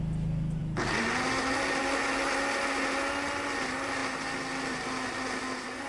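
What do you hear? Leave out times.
Electric countertop blender grinding a wet spice paste. It starts as a low hum.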